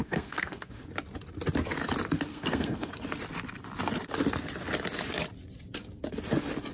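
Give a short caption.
Packing material from a shipping box crinkling and rustling as it is handled and pulled apart to unwrap products, with many irregular sharp crackles and light knocks.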